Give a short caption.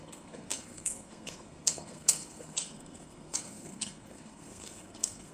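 Close-up wet eating sounds of chewing rice and chicken curry eaten by hand.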